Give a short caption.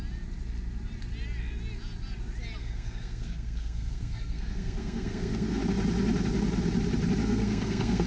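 Helicopter close by.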